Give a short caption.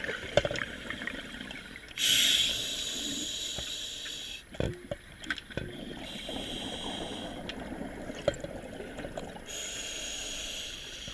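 Scuba breathing through a regulator underwater: hissing inhalations alternating with longer rumbling bursts of exhaled bubbles, several breaths in turn, with a few sharp clicks between them.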